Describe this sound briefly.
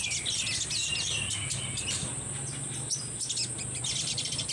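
Male olive-backed sunbird (sogon) calling in a cage: bursts of sharp chirps and rapid twitters, repeated again and again, over a steady high-pitched tone.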